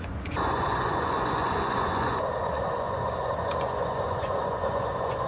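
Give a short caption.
A few sharp clicks.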